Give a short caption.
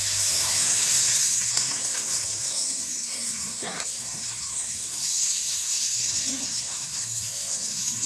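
Marinated paneer cubes sizzling as they shallow-fry in hot oil in a miniature iron kadai, a steady hiss.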